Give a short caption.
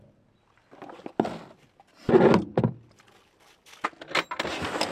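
A run of separate clunks, knocks, rustles and scrapes from camp-kitchen gear being handled: a hard-sided cooler opened, food packages taken out and set down, and a portable gas grill set up on a tailgate tray.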